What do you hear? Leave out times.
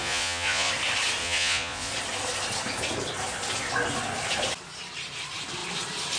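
Egg curry gravy bubbling and crackling as it simmers in a pan, with eggs poaching in it.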